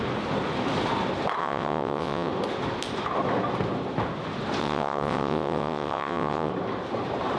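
Bowling-alley din: bowling balls rolling down the wooden lanes and pins crashing, a steady rumble with about half a dozen sharp knocks scattered through it.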